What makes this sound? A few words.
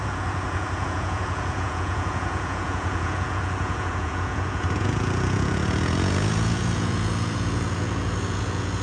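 ATV engine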